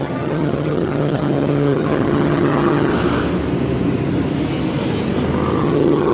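Motorcycles riding past one after another in a column, their engines running steadily, mixed with passing car traffic.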